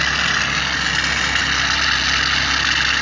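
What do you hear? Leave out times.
Compressed natural gas hissing steadily out of a car's CNG cylinder as it blows out foamy, emulsified oil that has collected inside the cylinder.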